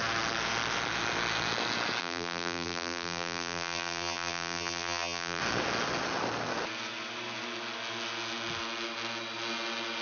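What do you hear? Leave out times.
Tarot T960 hexacopter's six electric motors and propellers humming steadily in flight, a multi-tone drone hum.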